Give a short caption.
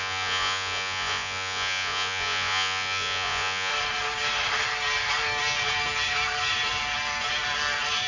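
Braun Series 6 electric foil shaver running with a steady motor buzz while it is worked over thick stubble, with an uneven crackle of cut whiskers on top.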